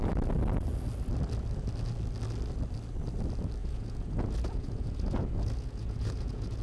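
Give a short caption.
Heavy wind buffeting the microphone of a camera riding along on a bicycle at speed: a loud, steady low rumble, with a few short knocks or rattles.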